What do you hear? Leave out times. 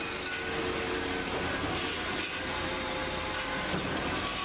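DoAll C4100NC horizontal band saw running, its blade cutting through metal bar stock: a steady hiss under several whining tones.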